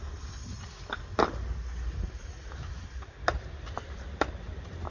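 Concrete paving stones clacking sharply as they are set down against one another, about six separate knocks, over a low steady engine rumble.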